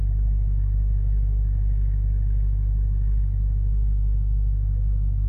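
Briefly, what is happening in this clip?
Dodge Charger Scat Pack's 392 HEMI V8 running at a steady idle, heard from inside the cabin as the car rolls slowly in reverse. There is no clunk or clank from the freshly replaced rear axle shaft.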